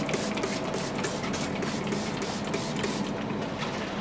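Hand trigger spray bottle squirting a shellac and denatured-alcohol mix in quick repeated pumps, over a steady mechanical hum. The pumps stop about three seconds in, and the hum runs on.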